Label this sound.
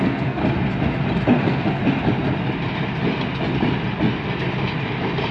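locomotive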